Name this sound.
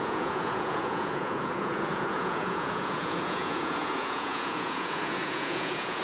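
jet bomber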